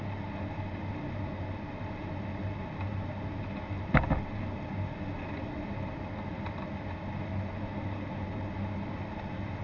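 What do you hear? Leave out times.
Steady airflow noise in the cockpit of an ASK-21 glider in flight, with a low steady hum underneath.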